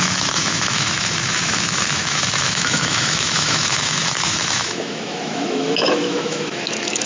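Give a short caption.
Steak sizzling over an open fire, a steady hiss with small crackling pops.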